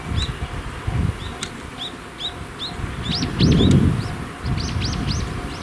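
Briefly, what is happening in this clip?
A small bird calling.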